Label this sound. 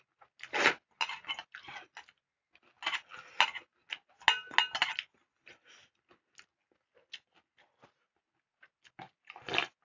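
chewing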